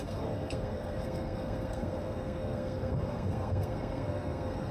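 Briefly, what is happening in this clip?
Steady flight-deck hum and hiss of an Airbus A220 with its engines running, with a constant mid-pitched tone.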